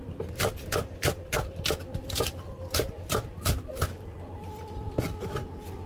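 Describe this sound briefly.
Kitchen knife chopping vegetables on a wooden cutting board: irregular sharp knocks of the blade on the board.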